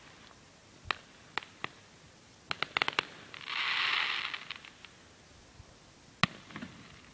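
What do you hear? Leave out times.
Fireworks going off.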